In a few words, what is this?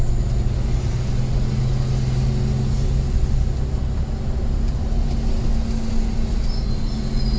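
bus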